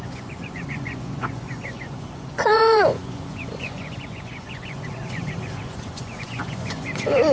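Ducklings peeping, a steady scatter of quick, high little chirps. About two and a half seconds in there is one loud, drawn-out cry that rises and falls in pitch.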